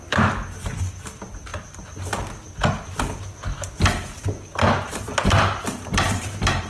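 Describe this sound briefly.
New rubber door seal being pushed and worked onto the tub's front ring of an LG WD12020D front-loading washing machine: irregular soft thumps and knocks with rubbing of rubber between them, a few knocks sharper than the rest.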